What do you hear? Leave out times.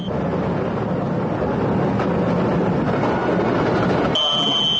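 Electric arc furnace plant noise during oxygen and carbon injection.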